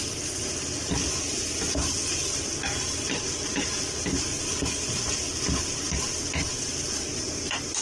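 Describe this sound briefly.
Ground pork sizzling in a frying pan.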